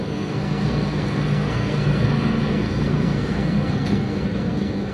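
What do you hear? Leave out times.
Industrial sewing machine with its motor humming steadily.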